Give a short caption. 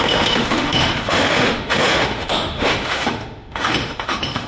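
Rapid, irregular clanks, knocks and clinks of metal stage poles, stands and props being taken down and packed away, with a faint steady high tone underneath.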